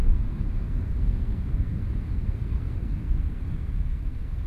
Taitung City, Taiwan - Sound of the waves
Sound of the waves Binaural recordings, Zoom H4n+ Soundman OKM II ( SoundMap2014016 -7)